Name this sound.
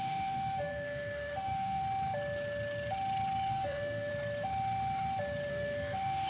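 crossing alarm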